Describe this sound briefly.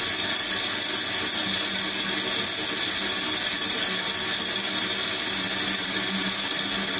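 Kitchen sink tap running steadily, a stream of water falling into the basin with an even hiss.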